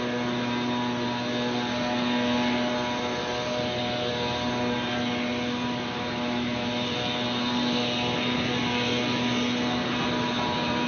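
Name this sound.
machine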